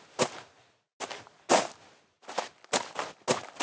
FX Footsteps Gravel01
walk, walking, step, footstep, steps, footsteps, foot, foley, shoe, feet